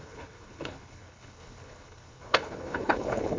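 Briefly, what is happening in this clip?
A small pot of beef and sauce simmering, a steady bubbling in two long stretches, broken by a short high hiss in between.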